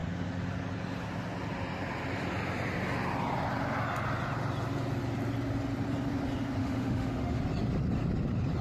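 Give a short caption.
A car's engine and exhaust running with a steady low note.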